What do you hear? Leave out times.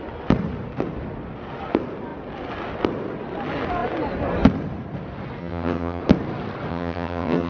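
An aerial fireworks display going off overhead: a string of sharp, irregular bangs, several loud single reports, with a few short whistles among them.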